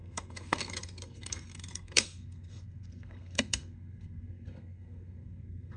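Handling clicks and rattles as a steel tape measure is moved and set against the metal of an electric scooter's disassembled hub motor: a quick run of small clicks and scrapes ending in one sharp click, then two more clicks close together a moment later. A faint steady hum sits underneath.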